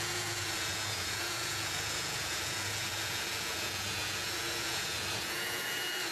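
Milwaukee cordless drill boring a leg hole into a wooden Windsor chair seat, its motor running at steady speed under load. Near the end the trigger is released and the motor winds down with a falling whine.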